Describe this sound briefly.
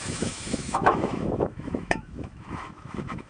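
Aerosol cleaner sprayed in several short hissing bursts onto the oily underside of the engine after an oil change.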